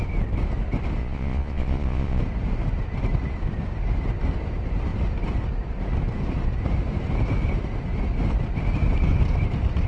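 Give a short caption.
Motor scooter riding along at a steady speed: engine drone and road noise under heavy wind rumble on the microphone, with a thin, wavering high whine.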